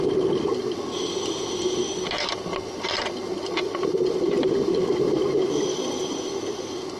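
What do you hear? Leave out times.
A scuba diver's regulator breathing, heard underwater: an inhale hiss with sharp clicks.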